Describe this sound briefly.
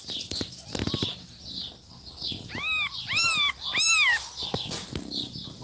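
Newborn kittens mewing.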